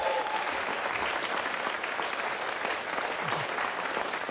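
Studio audience applauding steadily, a dense even clatter of many hands clapping.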